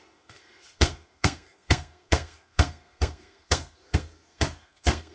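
Boxing gloves striking a heavy punching bag lying on the ground: ten heavy punches, about two a second, starting about half a second in.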